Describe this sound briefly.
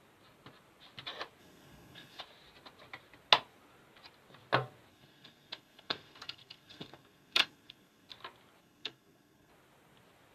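Plastic casing of a Packard Bell EasyNote TJ75 laptop clicking and snapping as it is pried and handled apart, with irregular taps and rattles.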